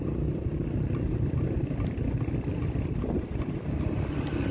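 Wind rumbling on the microphone and road noise from a bicycle being ridden along a city street, with motor traffic.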